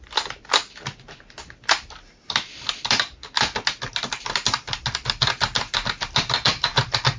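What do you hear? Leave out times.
Keys of a new MSI computer keyboard being pressed.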